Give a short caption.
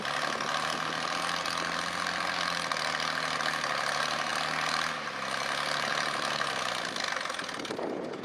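International Harvester farm tractor's engine running hard under full load as it drags a weight-transfer pulling sled, its pitch sagging slightly late on.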